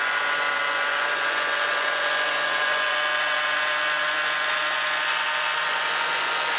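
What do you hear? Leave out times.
Honda NS-1's 50cc two-stroke single-cylinder engine running under way with a buzzy note.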